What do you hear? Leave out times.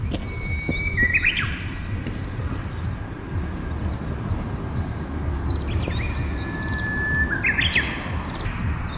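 Songbirds singing faintly.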